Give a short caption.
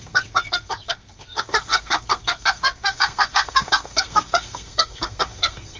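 Domestic chickens clucking.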